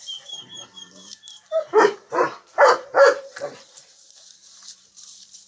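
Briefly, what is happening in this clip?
A short rustle.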